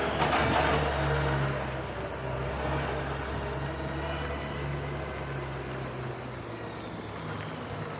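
Street traffic and ride noise from an electric kick scooter rolling over paving: a steady low vehicle hum under a noisy haze, easing off after about two seconds.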